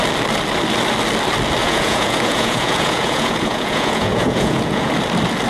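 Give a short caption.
Rain pouring on a moving car, heard from inside the cabin as a steady dense hiss mixed with tyre noise on a wet road.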